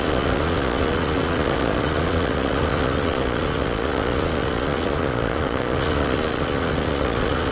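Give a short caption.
Paint spray gun hissing with compressed air as it sprays silver paint onto a bus's rear bumper, with a steady whistle under the hiss.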